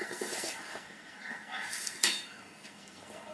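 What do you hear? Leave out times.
Steel serving spoon and bowls clinking a few times.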